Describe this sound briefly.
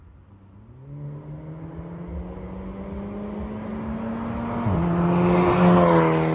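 Custom exhaust of a VW Polo GTI (6C), a turbocharged four-cylinder, accelerating hard past.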